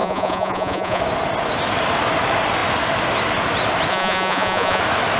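Outdoor ambience: a steady insect drone with faint wavering chirps over a low, even rumbling haze.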